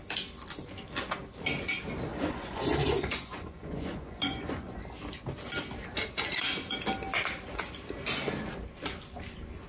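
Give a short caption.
Metal spoons clinking and scraping against ceramic bowls of mushroom porridge: a string of irregular sharp clinks, a few of them ringing briefly.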